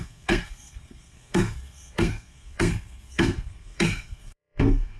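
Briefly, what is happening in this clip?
Wood striking wood.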